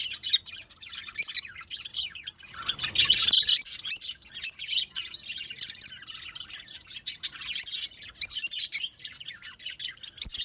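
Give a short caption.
Rosy-faced lovebirds chirping: a steady run of short, sharp, high-pitched chirps.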